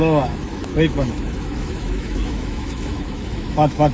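Steady low rumble of a car's engine and tyres heard from inside the cabin while driving, with a man's voice breaking in briefly near the start and again near the end.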